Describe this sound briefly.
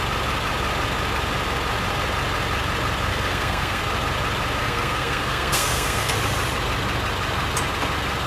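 Heavy truck engine running close by while the truck moves off and turns.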